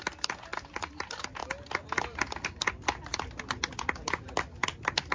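Scattered applause from a small gathering of people, irregular claps throughout, with faint voices talking underneath.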